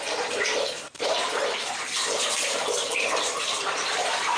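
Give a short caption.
Water splashing and trickling on a tiled bathroom floor during a bucket bath.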